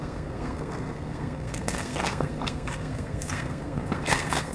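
A wooden spatula stirring thick homemade chili paste (gochujang: chili powder and salt in a cooked glutinous-rice paste) in a stainless-steel saucepan. The strokes scrape irregularly against the pot, louder about two seconds in and again near the end.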